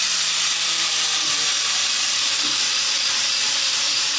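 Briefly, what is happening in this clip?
Electric angle grinder with an abrasive disc sanding thin sheet steel smooth.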